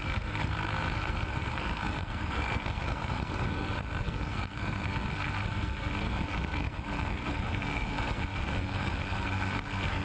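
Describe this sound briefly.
Yamaha Ténéré 250's single-cylinder engine running at road speed, heard from low by the rear wheel over steady tyre and road noise.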